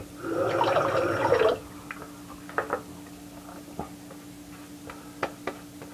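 A short rush of running water, just over a second long, like a tap rinsing a razor. Then a few short, sharp scrapes and clicks of a Gold Dollar stainless 6/8 straight razor on lathered stubble, over a faint steady hum.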